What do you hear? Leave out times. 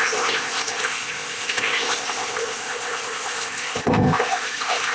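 Kitchen tap running into a stainless steel sink while hands squeeze and wash spongy boiled wheat gluten (kaofu) in the stream.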